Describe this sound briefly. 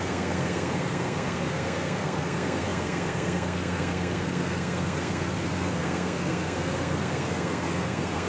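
DHC-3 Turbine Otter's GE H80 turboprop engine and propeller running steadily in flight, heard from inside the cockpit as a loud, even low drone.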